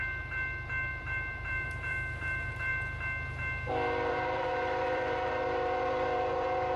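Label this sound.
train horn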